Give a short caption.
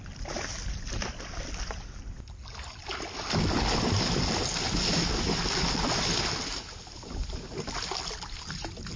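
Wind buffeting a camera microphone and water splashing around a fishing surf ski at sea, with scattered sharp knocks.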